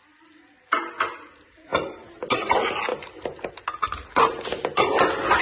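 Metal spoon stirring mutton pieces and garlic-ginger paste in a metal karahi of hot ghee: irregular scraping and knocking against the pan over the frying, starting about a second in and getting busier toward the end.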